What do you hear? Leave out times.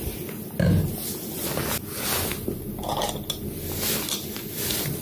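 Plastic handling sounds from an automatic foaming soap dispenser.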